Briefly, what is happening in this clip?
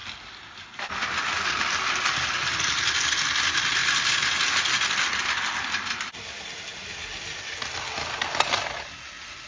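Battery-powered Plarail EF65 toy locomotive running on blue plastic track. Its small motor and gears whirr and its wheels rattle along the track, louder at some moments than at others.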